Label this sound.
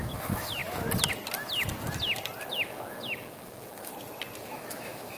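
bird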